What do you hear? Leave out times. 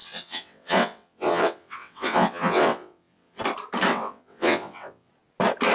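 Plastic bird toys clattering and clacking as they are lifted out of a wooden drawer and dropped into a tote. It comes as a string of separate short rattles with pauses between them.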